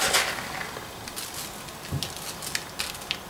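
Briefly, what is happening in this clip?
Chopped walnuts rustling and pattering as they are picked by hand from a plastic tray and scattered onto a layer of sour cream and pineapple.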